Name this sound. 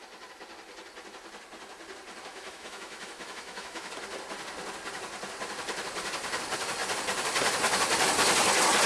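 steam train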